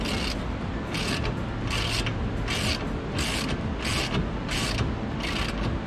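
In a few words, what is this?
ratchet wrench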